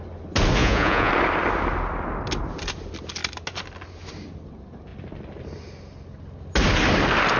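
Two loud gunshot blasts about six seconds apart, each ringing out and fading over about two seconds, with a scatter of sharp, fainter cracks between them, like battle gunfire from a war-film soundtrack.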